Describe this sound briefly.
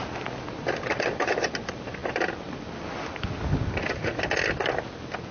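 Paintbrushes being handled and rummaged through in search of a smaller brush: scattered light clicks and rustles, coming in small clusters.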